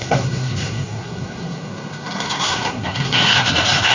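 A sanding disc rubbed by hand over a pine board, a scratchy rubbing that starts about two seconds in and grows louder. A couple of light knocks near the start as the disc is set down on the wood.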